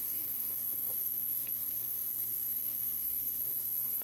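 Steady low electrical hum, with a few faint clicks as hands work at the sewing machine's bed.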